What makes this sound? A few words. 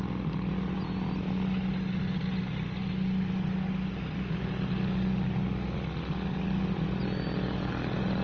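propeller aircraft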